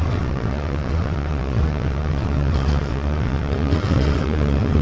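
Steady low rumble inside a PATH PA5 rapid-transit car, with faint steady tones coming in about four seconds in and the sound growing slightly louder near the end.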